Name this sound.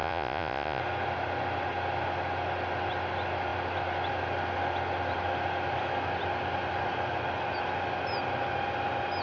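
machine hum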